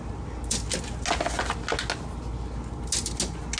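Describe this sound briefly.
Aluminium foil crinkling and a plastic tub clicking in short, irregular taps and rustles as flour-coated zucchini sticks are dredged, tapped off and laid on a foil-lined baking sheet.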